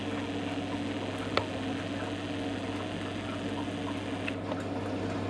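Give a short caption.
A homemade pot still running an apple brandy batch.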